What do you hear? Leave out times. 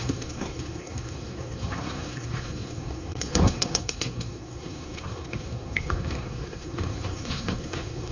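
Kitchen knife chopping onion and Korean zucchini on a wooden cutting board.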